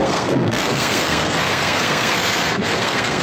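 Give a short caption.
Wind rushing hard over the microphone of a vehicle moving fast along a road, with road and engine noise underneath.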